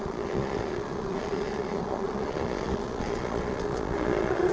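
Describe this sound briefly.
Giant Fathom mountain bike rolling on a paved cycleway: a steady tyre hum under wind on the microphone.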